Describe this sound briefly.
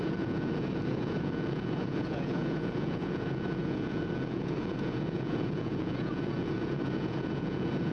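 Steady in-flight cabin noise of a Boeing 737, heard from a window seat beside the wing: a low rush of engine and airflow with a faint steady whine above it.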